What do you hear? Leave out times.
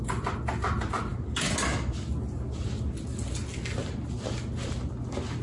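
Plastic shrink-wrap being torn and crumpled off a new Blu-ray case.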